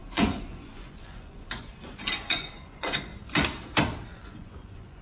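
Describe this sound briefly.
Hand socket ratchet clicking in short, irregular strokes, with occasional metal clinks, as the nuts holding a wheel spacer to a UTV's front hub are tightened a little at a time.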